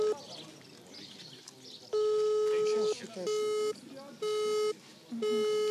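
Telephone call tones played through a smartphone's loudspeaker: two long beeps about a second each, then three shorter beeps about a second apart. The call to the mill goes unanswered.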